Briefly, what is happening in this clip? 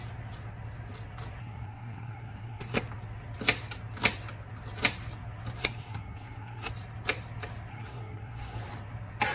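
Small knife dicing an onion on a plastic cutting board.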